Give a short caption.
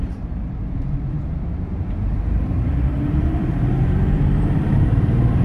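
Hino Blue Ribbon City Hybrid bus pulling away and accelerating, heard from inside the cabin, its diesel engine note growing louder and climbing steadily.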